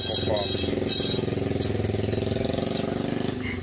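An engine idling steadily, with a regular even pulse and no change in speed.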